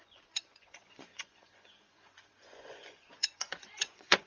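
Metal spoon clinking and scraping against a bowl while scooping up balut: a few scattered clinks, then a quicker run of them in the last second and a half, the loudest just before the end.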